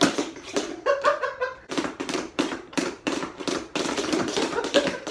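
Two dancers' tap shoes striking a hard floor in quick, uneven runs of sharp taps, several a second, with a short voice sound about half a second in.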